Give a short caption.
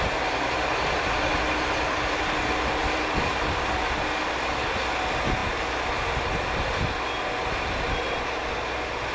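Aizu Railway Ozatoro diesel train pulling out and running away along the track.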